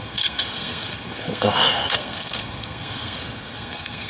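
Small folding sheet-metal camp stove being unfolded and set down: a few light metal clicks and clinks, with a short rustle about one and a half seconds in.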